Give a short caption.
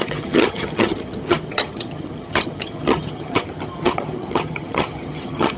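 Close-miked chewing of crispy deep-fried mussels and pork belly: many sharp, irregular crunches, one after another.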